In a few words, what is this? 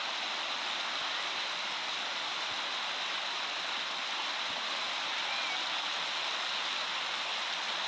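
river rapids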